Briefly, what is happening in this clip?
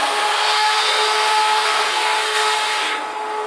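Steady air hiss with a faint two-note hum from a uPVC window welding machine.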